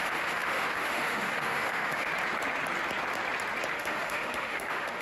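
Crowd applauding: dense clapping, loudest at the start and tapering off near the end.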